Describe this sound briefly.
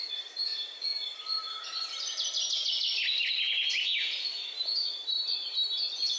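Songbird singing.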